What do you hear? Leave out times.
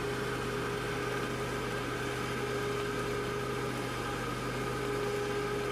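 Steady engine and road hum of a car, heard from inside the cabin, with a low drone and a faint higher whine that comes and goes.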